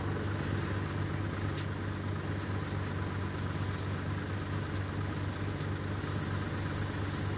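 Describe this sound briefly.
Tractor's diesel engine driving a Narmada hydraulic thresher that is threshing chickpea plants, both running steadily with a constant hum and rattle.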